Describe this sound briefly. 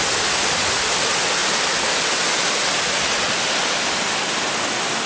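Steady rushing of a waterfall and the rocky stream below it.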